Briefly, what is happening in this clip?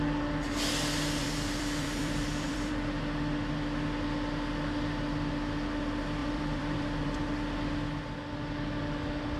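Class 170 Turbostar diesel multiple unit at a station platform: its underfloor diesel engines run with a steady hum over a heavy rumble that dies away just past the midpoint.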